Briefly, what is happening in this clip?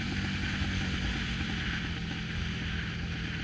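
Cruiser-style motorcycle engine running at road speed, with wind rushing over the microphone.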